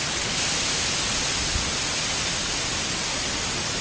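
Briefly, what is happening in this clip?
Steady, even rushing of a distant waterfall.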